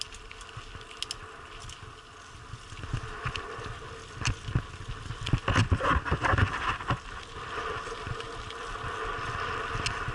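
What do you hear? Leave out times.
Mountain bike rolling fast down a loose gravel track: tyres crunching over stones, with irregular knocks and rattles from the bumps.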